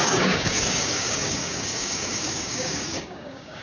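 Live audience applauding, dying away about three seconds in.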